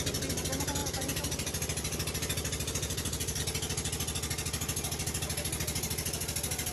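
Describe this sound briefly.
Outrigger boat's inboard engine running steadily under way, with a fast, even pulse.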